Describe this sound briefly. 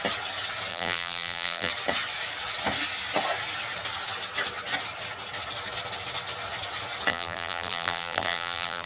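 Meatballs sizzling steadily in sauce in a frying pan.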